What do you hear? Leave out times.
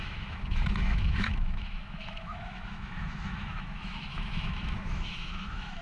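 Wind buffeting a GoPro action camera's microphone while a rope jumper swings on the rope, a steady rumble with hiss.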